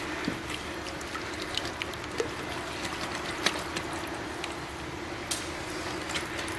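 Silicone whisk stirring a thick liquid marinade in a mixing bowl: a steady wet swishing with scattered light ticks of the whisk against the bowl.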